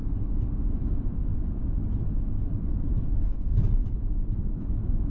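Delivery van driving, heard from inside the cab: a steady low rumble of engine and road noise.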